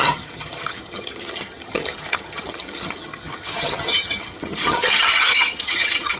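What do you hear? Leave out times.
Irregular sharp clinks and knocks throughout, mixed with a person's voice at times.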